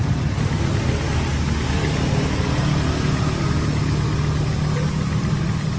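A steady low engine rumble, like a motor vehicle idling.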